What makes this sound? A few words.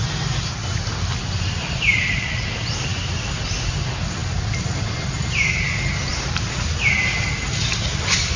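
animal calls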